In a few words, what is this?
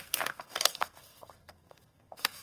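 plastic packaging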